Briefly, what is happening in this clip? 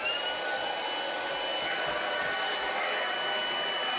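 TROUVER Power 11 cordless stick vacuum running, with the steady whine of its high-speed brushless motor over the rush of sucked air.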